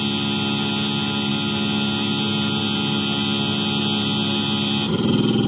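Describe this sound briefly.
CR318 PRO common rail injector test bench running a test: its electric pump drive and high-pressure pump hold the injector at 100 MPa, making a steady hum with many whining tones.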